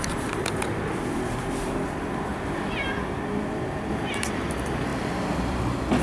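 A cat gives a short, slightly falling meow about three seconds in, over steady outdoor background noise with a few sharp clicks.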